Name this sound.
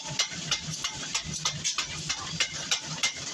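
power hammer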